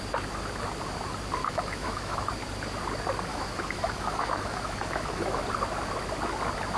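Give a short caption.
Kayak paddling: paddle blades dipping and splashing in the water in an uneven rhythm, with a few light knocks.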